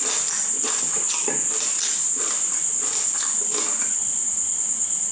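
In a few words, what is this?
chewing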